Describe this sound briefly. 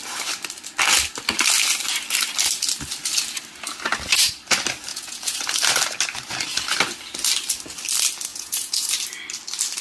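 Plastic snack packaging crinkling and rustling on and off as it is handled and opened.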